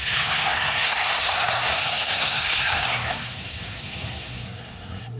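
Water being poured into a glass bowl of dried black-eyed peas to soak them: a steady splashing pour that fades from about three seconds in and is mostly gone by about five.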